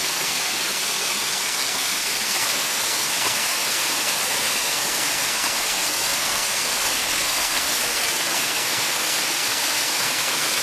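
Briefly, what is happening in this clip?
Small waterfall spilling down a rock face into a pool.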